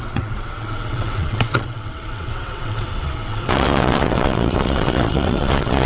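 Riding an e-bike over a dirt trail: steady low rumble of the ride with wind buffeting the handlebar camera's microphone and a couple of small rattling clicks. About two-thirds of the way through, the sound switches abruptly to a louder, even rush of wind noise.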